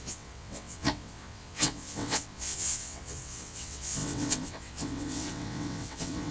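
A few sharp clicks and taps as a wire is connected at the car battery terminal, then, from about four seconds in, an electric fuel pump starts and runs with a steady hum.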